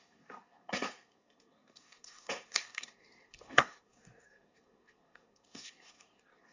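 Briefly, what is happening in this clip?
Football trading cards being handled and sorted by hand: scattered short rustles, slides and taps of card stock.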